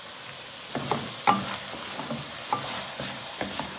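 Wooden spatula scraping and knocking against a metal pan while stirring mutton keema frying in oil, over a steady sizzle. The stirring strokes start about half a second in and come in quick, uneven succession.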